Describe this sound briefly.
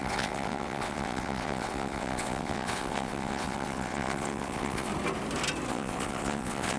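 A steel farm elevator's chain conveyor running steadily, driven through a PTO shaft by a John Deere tractor, with the tractor's engine running underneath.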